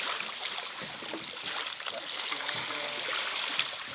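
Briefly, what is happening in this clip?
Lake water lapping and sloshing around a small boat in shallow water, a steady watery wash with small splashes, and faint voices in the background.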